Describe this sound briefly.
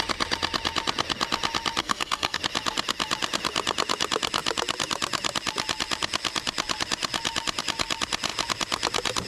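Toy Thompson-style machine gun with a drum magazine firing on full auto.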